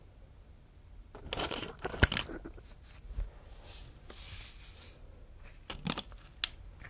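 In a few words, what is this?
packet, spoon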